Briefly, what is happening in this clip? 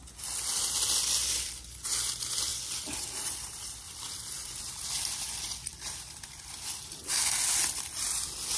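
Dry fallen leaves and grass rustling and crackling as a hand pushes through and parts them, in several bouts.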